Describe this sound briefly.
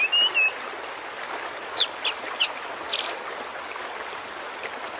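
Small birds chirping in scattered runs of short high calls, over a steady background hiss.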